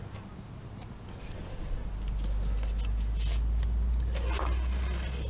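Painter's tape being pulled off its roll and pressed around the join of a wooden hive box: crackling, rustling handling sounds with two longer tearing peels about halfway through and near the end.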